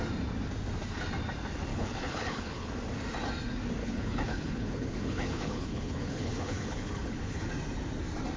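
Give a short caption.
Double-stack container cars of a freight train rolling past close by: a loud, steady rumble of steel wheels on rail, with irregular clicks as the wheels cross the rail joints.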